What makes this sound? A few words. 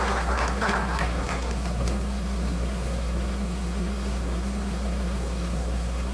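applause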